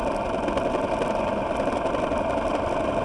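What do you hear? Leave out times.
Motorcycle engine, freshly overhauled, running steadily under way, heard from the bike with steady wind and road noise.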